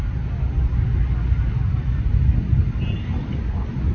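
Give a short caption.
Steady low outdoor rumble.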